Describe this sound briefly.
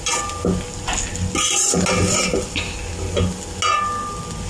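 Metal slotted spoon stirring freshly cooked rice in a metal degchi, scraping and knocking against the pot.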